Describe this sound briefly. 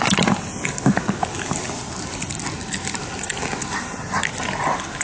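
A Chihuahua biting and chewing on a hand-held green chew.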